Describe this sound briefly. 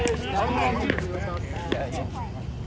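Pickleball paddles striking a plastic ball and the ball bouncing on the hard court: sharp pocks at uneven intervals throughout.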